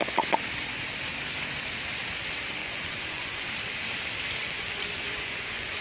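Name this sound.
clicks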